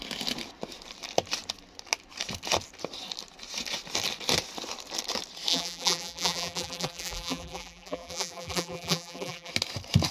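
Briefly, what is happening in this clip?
Black plastic wrapping on a parcel being handled and cut open with a knife: crinkling and tearing plastic. It goes in two spells.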